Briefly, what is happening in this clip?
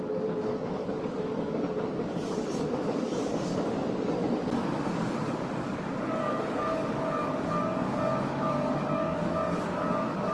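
A Keikyu Daishi Line electric train runs across a level crossing, its wheels on the rails making a building rumble.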